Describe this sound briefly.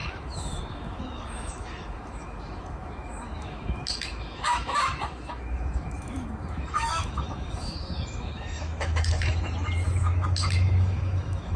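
Chickens clucking, with several short, loud squawking calls spread through. A steady low rumble runs underneath.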